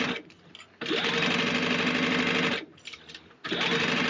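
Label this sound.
sewing machine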